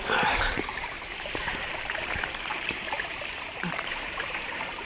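Shallow stream flowing over rocks: a faint, steady trickling, with a few light clicks and knocks.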